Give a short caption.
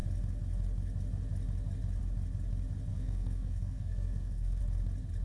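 1979 Chevy engine idling through Flowmaster 50 Series mufflers: a steady, deep exhaust rumble at the tailpipe.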